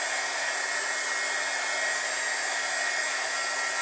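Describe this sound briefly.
Handheld craft heat tool running steadily, a constant rush of blown air with a steady motor whine, as it blows a watery acrylic wash around on a paper page.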